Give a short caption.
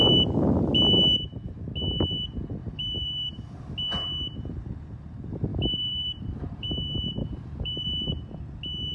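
Heavy equipment backup alarm.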